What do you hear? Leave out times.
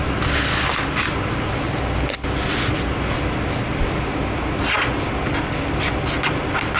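Paper being handled and shifted.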